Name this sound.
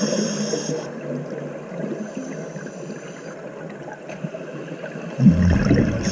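scuba regulator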